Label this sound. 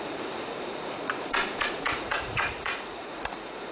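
puppy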